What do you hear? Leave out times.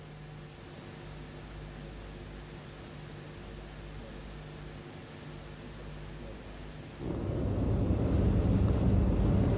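Steady hiss of recording noise with a low, steady electrical hum underneath.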